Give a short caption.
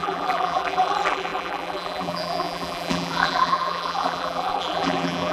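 Indoor handball game: the ball bouncing on a wooden court, shoes squeaking and players shouting, all echoing in a large sports hall.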